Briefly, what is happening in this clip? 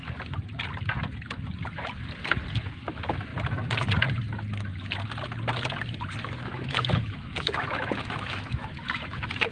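Water lapping and splashing at the side of a small boat while a three-ply fishing net is hauled in by hand over the gunwale, with scattered clicks and rustles of the net.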